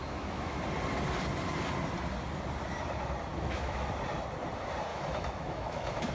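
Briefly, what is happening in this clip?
Container freight train hauled by an EH500 electric locomotive passing through at speed, its wheels clattering over the rail joints wagon after wagon.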